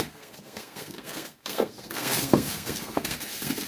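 Cardboard box being handled and opened from the side: rustling, scraping and light knocks, quieter at first and louder from about one and a half seconds in.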